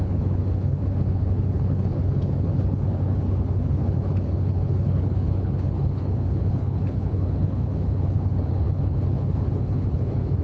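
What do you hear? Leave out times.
Cessna Caravan amphibian's PT6A turboprop engine and propeller in flight, heard from inside the cockpit: a steady low drone with a thin high turbine whine above it, easing off slightly in the later part.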